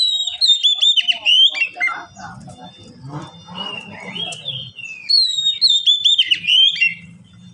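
Oriental magpie-robin singing: two loud bursts of quick whistled notes that sweep up and down, one at the start and one about five seconds in, with softer, falling calls between them.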